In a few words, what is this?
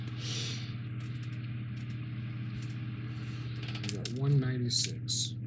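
model pieces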